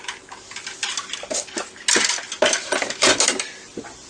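Hands handling small items on a cutting mat at a modelling bench: irregular light clicks, taps and rustles, busiest from about two seconds in, over a faint steady hum.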